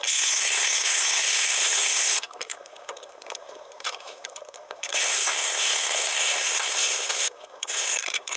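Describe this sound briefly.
Abrasive block scraped by hand over the steel of a small axe head in short rasping strokes with pauses between them.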